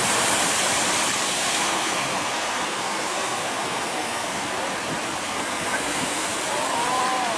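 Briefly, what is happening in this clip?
Heavy surf: breaking waves rushing and washing in a steady, loud roar.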